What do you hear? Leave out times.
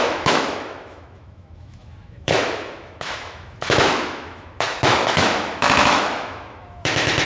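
Blank gunfire, including a submachine gun.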